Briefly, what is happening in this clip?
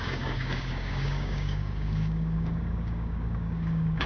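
Rear-loader garbage truck's diesel engine running.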